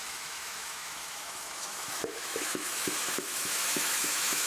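Chicken pieces frying in sesame oil on a hot cast-iron Dutch oven lid, with a steady sizzle. About two seconds in, teriyaki sauce and onions hit the hot iron: the sizzle grows louder, with a quick run of sharp pops and spatters.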